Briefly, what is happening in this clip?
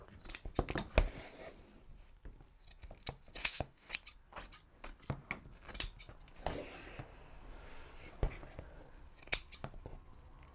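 Scissors snipping repeatedly through muslin, trimming the excess cloth from the edge of an upholstered seat. The cuts come at an irregular pace, with the fabric rustling between them.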